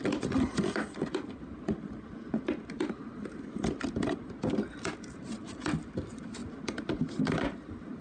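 Fingers picking at and peeling sticky tape on a small cardboard box, with the cardboard being handled: irregular sharp clicks and crackles.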